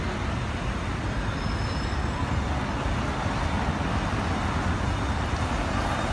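Steady city traffic: cars driving past on a cobblestone avenue, with engine and tyre noise on the cobbles.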